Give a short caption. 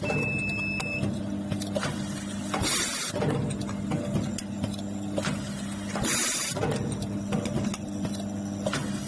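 Automatic-feed fastener insertion press running.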